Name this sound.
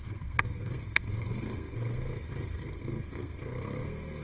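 ATV engine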